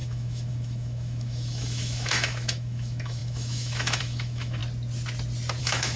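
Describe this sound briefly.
Steady low hum of room tone with a few light clicks.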